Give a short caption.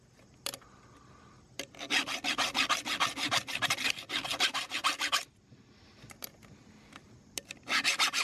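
Flat file rasping over a chainsaw chain's depth gauges through a steel depth-gauge tool, filing down the gauges so they no longer stand too high above the sharpened cutters. It goes in runs of quick back-and-forth strokes.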